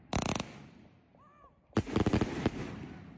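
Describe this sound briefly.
Fireworks going off: about a dozen volleys of sharp bangs, some in quick rattling clusters, each trailing off in an echoing rumble.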